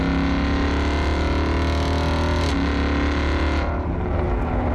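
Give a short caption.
Ford Mustang GT's 5.0-litre V8 running through a Borla ATAK cat-back exhaust while driving. The engine note climbs with the revs and drops back at several gear changes between stretches of steadier cruising.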